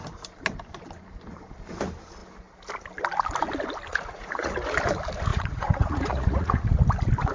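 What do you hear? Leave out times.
Small waves lapping and gurgling against a kayak hull with gusty wind rumbling on the microphone.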